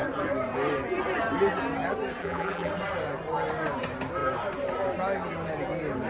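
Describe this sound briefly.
People talking and chattering, several voices overlapping in a large, busy room.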